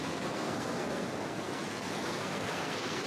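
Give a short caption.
Ocean surf breaking and washing up a beach: a steady rush that slowly grows quieter.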